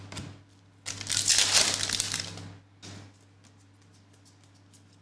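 Crinkling and rustling from basketball trading cards being shuffled and slid against each other by hand, in a few bursts, the longest starting about a second in and lasting under two seconds.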